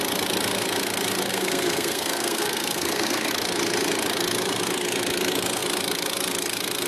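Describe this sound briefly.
Engine of a tracked all-season floating motorized tow running steadily as it drives across a bog.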